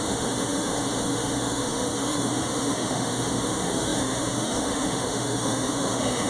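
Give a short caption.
A steady mechanical drone with a hum, unchanging throughout.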